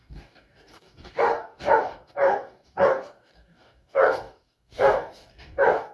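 Small dog barking, about seven short barks spread over a few seconds, starting about a second in.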